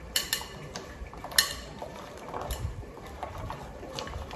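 Kitchen utensil scraping and tapping against a dish, with a few sharp clicks, the loudest about one and a half seconds in.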